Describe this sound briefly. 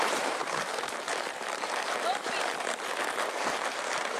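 Continuous crackly rustling of brush and pine branches brushing past a horseback rider on a narrow trail, full of small sharp ticks.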